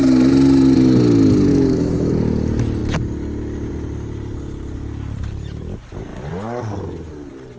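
Snowmobile engine revving hard on a steep climb, then fading as the sled tumbles away down the slope. There is one sharp knock about three seconds in and a short rise and fall of the revs near the end.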